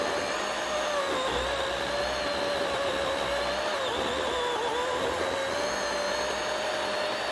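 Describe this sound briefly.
DeWalt FlexVolt battery chainsaw with a ripping chain running under load as it cuts through a hardwood log. Its electric motor whine dips and recovers repeatedly as the chain bites.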